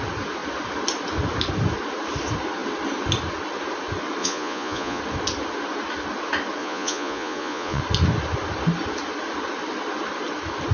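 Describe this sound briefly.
Steady fan noise, with scattered small clicks and a few soft knocks from eating by hand: finger-licking, lip smacks, fingers on china plates and sips from plastic soda bottles.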